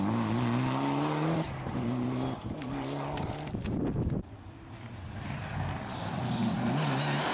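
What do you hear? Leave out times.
Mitsubishi Lancer Evolution rally car's turbocharged four-cylinder engine revving hard past at close range, its pitch climbing and dropping again and again through gear changes. The sound comes in several separate passes, cut off abruptly between them.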